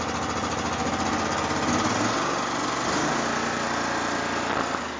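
27 hp Kohler V-twin engine of an Exmark Lazer Z zero-turn mower, with a freshly replaced carburetor, running. It is throttled up from idle about two seconds in, held at the higher speed, then eased back near the end. Under throttle the engine knocks, a sound the owner calls a nasty knock and fears may mean serious engine trouble.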